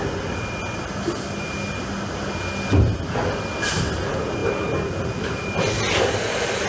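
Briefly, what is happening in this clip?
RP Injection 270 PM-CE PET preform injection moulding machine running through its cycle.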